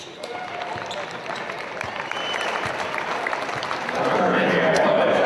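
Live game sound in a basketball gym: a ball bouncing and short squeaks over players' and spectators' voices, then cheering and applause swelling about four seconds in.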